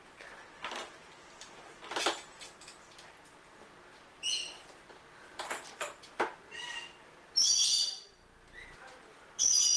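A dog rummaging with its head in a plastic caddy of cleaning bottles: light knocks and rustles, then several short high-pitched squeaks, the two loudest near the end.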